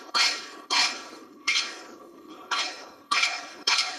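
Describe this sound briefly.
Hammer striking a 70cc motorcycle crankshaft flywheel on a steel block, driving the two crank halves together onto the crankpin to make it one piece.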